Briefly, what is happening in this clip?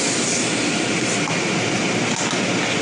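Automatic car wash tunnel running, heard muffled through a viewing window as a steady whir of brushes and spray.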